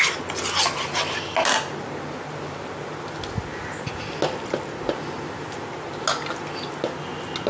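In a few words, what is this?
spoon in bowl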